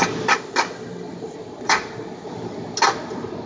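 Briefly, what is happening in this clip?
Automatic tunnel car wash heard from inside the car: steady hum of machinery and water spray.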